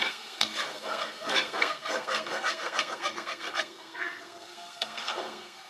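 A spoon scraping and stirring through beef liver frying with tomato paste in a pan, in quick repeated strokes about three a second, which slow to a few separate strokes near the end.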